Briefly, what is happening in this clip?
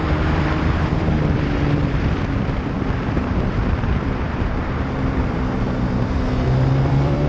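Motorcycle engine at full race pace, its pitch climbing under hard acceleration and dropping again at each gear change, over steady wind rush on the onboard microphone.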